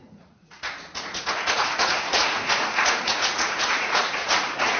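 Audience clapping in response to a poem's last line: a short hush, then scattered claps about a second in that quickly fill out into steady applause.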